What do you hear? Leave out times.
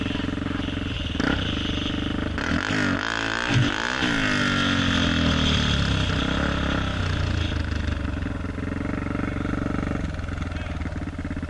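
Dirt bike engine idling steadily.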